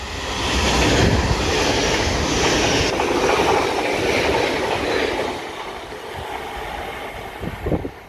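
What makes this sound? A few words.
train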